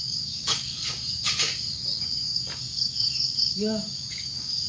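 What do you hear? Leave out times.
Steady high-pitched chorus of insects.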